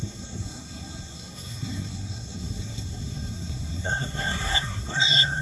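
A rooster crowing, starting about three and a half seconds in: a few short notes and then one long held note. A steady low rumble runs underneath.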